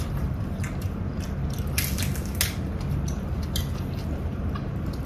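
People chewing and biting into soft flour-tortilla tacos, with scattered wet mouth clicks and smacks close to the microphone over a steady low hum.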